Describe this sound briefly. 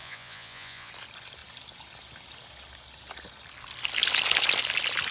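Water from a garden hose running steadily into a potted palm's flooded soil and trickling out of the pot.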